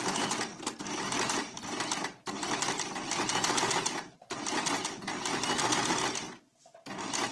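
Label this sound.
sewing machine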